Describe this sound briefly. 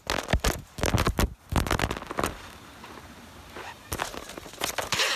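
Phone handling noise.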